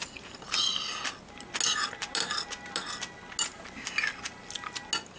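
A person chewing a mouthful of thick porridge with the lips closed, close to the microphone: faint wet mouth sounds with a scattering of soft clicks.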